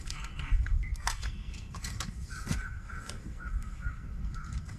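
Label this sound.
bird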